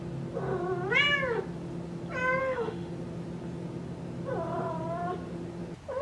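Domestic cat meowing four times at a closed door, each meow rising and then falling in pitch, the third one flatter and wavering.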